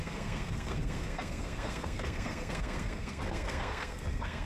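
Downhill mountain bike riding fast over loose dirt and rocks: tyres crunching and skipping over stones, with frequent sharp clicks and rattles from the bike, over a low rumble of wind on the microphone.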